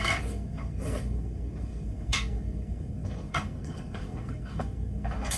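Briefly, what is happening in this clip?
Metal tongs and chopsticks clinking against a stainless steel pot and bowls while ramen noodles are served and eaten.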